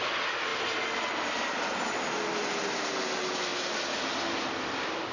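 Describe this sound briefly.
Airbus A330-200 twin turbofan jet airliner passing low overhead on landing approach.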